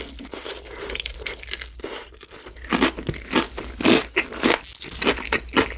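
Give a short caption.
Close-miked crunching of a crispy fried chicken drumstick.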